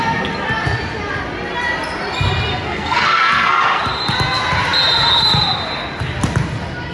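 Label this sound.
volleyball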